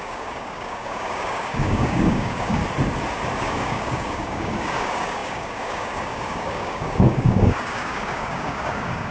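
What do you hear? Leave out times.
Storm wind rushing steadily against a corrugated-tin house.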